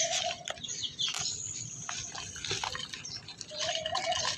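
Thin plastic nursery pot crinkling and crackling in irregular clicks as it is squeezed to loosen a seedling's root ball, with soil rustling.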